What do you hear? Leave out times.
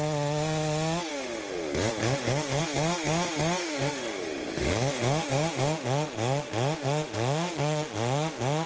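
Two-stroke chainsaw cutting into the trunk of a fire-weakened tree, its engine speed rising and falling again and again, with stretches held steady in the cut.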